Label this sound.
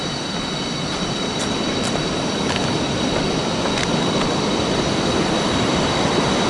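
rapids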